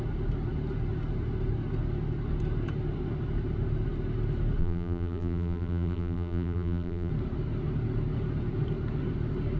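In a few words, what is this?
rumble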